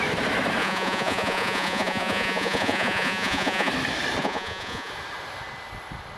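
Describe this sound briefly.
NS VIRM double-deck electric intercity train passing over a level crossing at speed.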